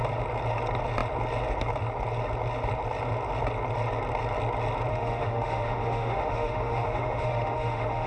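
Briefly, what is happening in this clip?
Steady rumble of wind and road vibration picked up through a handlebar-mounted GoPro Hero 4 on a moving bicycle.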